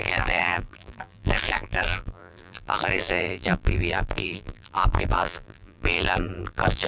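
A man whispering close to the microphone in short phrases, with a couple of soft knocks midway through.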